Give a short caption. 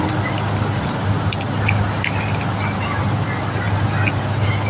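A cat chewing and licking roasted turkey from a plate: soft, irregular wet clicks and smacks.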